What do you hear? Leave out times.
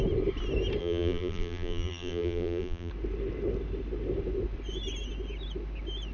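Kestrels calling inside a nest box: short, high, wavering notes come again and again.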